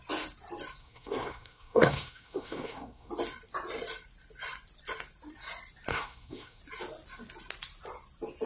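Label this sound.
spatula stirring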